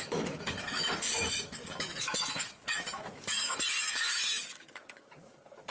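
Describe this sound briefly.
Irregular clinks and knocks of tools against wooden blocks and metal as the timber supports under a boat hull are worked loose, some strikes ringing briefly.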